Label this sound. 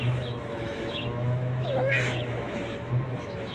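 cat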